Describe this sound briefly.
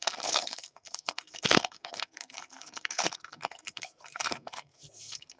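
Foil wrapper of a trading-card pack being torn open and crumpled.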